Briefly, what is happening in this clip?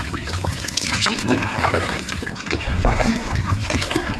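Kayak paddling: water splashing and dripping off the paddle blades in irregular small splashes.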